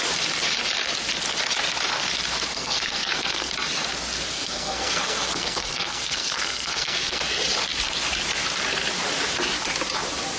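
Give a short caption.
Paper or wrapper crinkling and crackling, on and off, loud against the otherwise quiet room.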